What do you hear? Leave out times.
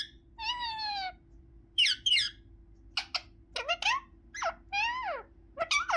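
Indian ringneck parakeet calling.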